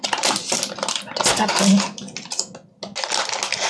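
The foil-lined plastic wrapper of a ration-pack chocolate cake being torn and peeled open by hand. It crinkles and crackles in a run of short bursts, with a brief pause about two and a half seconds in.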